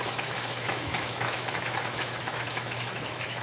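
Audience applauding: a steady crackle of many hands clapping that holds for about four seconds.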